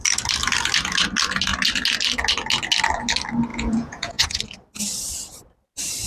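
Aerosol spray-paint can being shaken: its mixing ball rattles in a fast clicking run, about five a second, for roughly four seconds. Then come two short hisses of spray as the paint goes onto the fork.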